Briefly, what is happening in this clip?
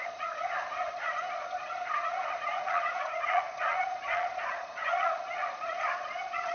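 A pack of rabbit dogs baying as they run a jumped rabbit's trail.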